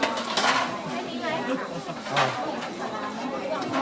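Stainless steel food trays and serving spoons clinking as food is dished out, amid the chatter of a crowd. The loudest clinks come about half a second in and again just after two seconds.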